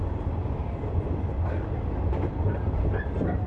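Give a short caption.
Shinano Railway electric train running along the line, heard from inside the cab: a steady rumble of wheels on rail with scattered short clicks from the track.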